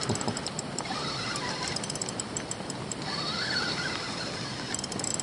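Spinning reel being cranked to bring in a small walleye, its gears ticking rapidly, with a pause in the middle. Two soft knocks about half a second in.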